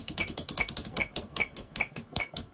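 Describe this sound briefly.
Red bundled-rod sticks playing fast, even sixteenth notes on a Gretsch practice pad against a metronome clicking at 150 beats a minute.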